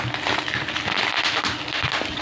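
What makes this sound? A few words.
plastic packaging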